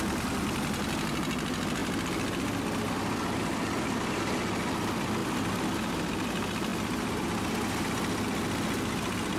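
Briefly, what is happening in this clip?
Belarus 250 (T-25) tractor's two-cylinder air-cooled diesel engine running steadily and loud at working throttle, driving a PTO mower.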